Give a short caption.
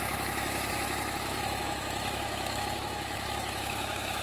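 Massey Ferguson 241 DI tractor's three-cylinder diesel engine running steadily under load while it drives a rotavator through the soil.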